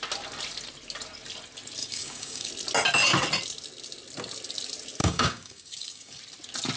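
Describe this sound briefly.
Tap water running into a stainless-steel kitchen sink as dishes are washed and rinsed by hand.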